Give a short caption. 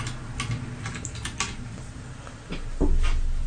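Clicks of typing on a computer keyboard.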